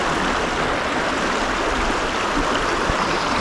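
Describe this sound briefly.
Creek water flowing, a steady even rush of moving stream water.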